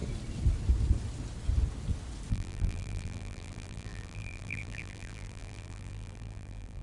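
Steady rain with rumbling thunder. Several heavy thunder claps come in the first three seconds, then the rumble settles under the rain.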